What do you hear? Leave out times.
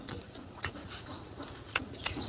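Close-miked eating sounds as a man chews rice and barbecued pork taken by hand: irregular wet chewing and lip-smacking clicks.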